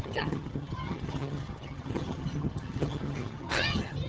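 Children bouncing on trampolines: irregular soft thumps of feet landing on the mats, with a child's high voice rising near the end.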